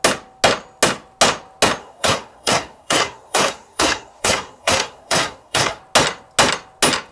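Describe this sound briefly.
Hammer striking a metal bar clamped in a bench vise, bending it.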